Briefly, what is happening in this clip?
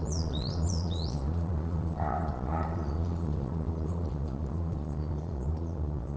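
Outdoor ambience: a steady low background rumble with small birds chirping in several short clusters of quick falling notes.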